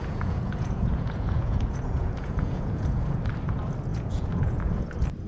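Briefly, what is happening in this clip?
Footsteps on stone paving with wind rumbling on the microphone while walking.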